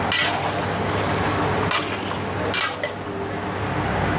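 Metal ladle stirring chicken in thick sweet and sour sauce in a large steel wok, clanking against the wok four times over a steady low hum.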